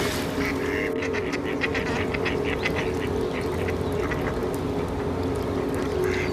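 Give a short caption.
Mallard ducks quacking, short calls repeated again and again.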